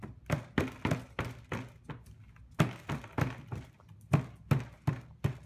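A baby's open hands slapping a plastic high chair tray in a quick, irregular run of sharp smacks, about three a second with brief pauses.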